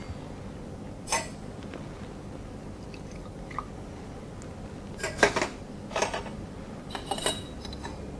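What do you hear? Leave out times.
Cruets and chalice clinking and knocking against each other and the altar table while wine and water are poured into the chalice, about six short separate clinks over quiet room tone.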